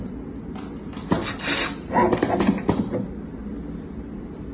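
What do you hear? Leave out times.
Automatic tape wrapping machine running repeated wrapping cycles on a wire coil.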